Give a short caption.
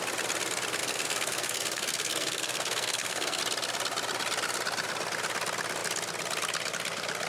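North American T-28 Trojan's radial piston engine running steadily at taxi power.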